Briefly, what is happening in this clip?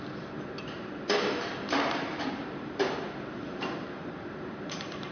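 Handheld YAG laser welding head firing pulses onto a steel joint.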